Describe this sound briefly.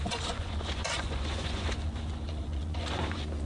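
Clicks and knocks as a hard-shell rooftop tent and its telescoping ladder are handled and opened.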